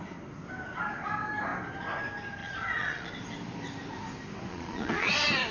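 Domestic cats yowling in a fight: long, drawn-out wavering yowls, then a much louder screeching yowl about five seconds in as one cat pounces on the other.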